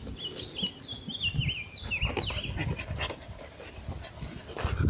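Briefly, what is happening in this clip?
Small dogs playing.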